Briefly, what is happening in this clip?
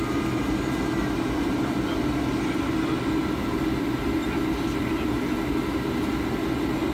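Steady, unchanging drone of a running vehicle, heard as even noise that is strongest low down.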